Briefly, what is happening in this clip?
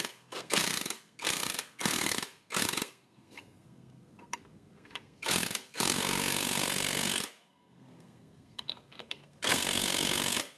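Cordless battery impact wrench hammering on a large nut of a scooter's CVT through a big socket.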